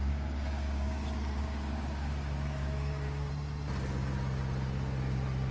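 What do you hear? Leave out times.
Komatsu D20P bulldozer's diesel engine running steadily.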